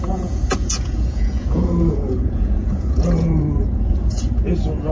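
Four sharp clicks and knocks inside a parked car's cabin, two close together at the start and a quick pair about half a second in, over a low steady rumble.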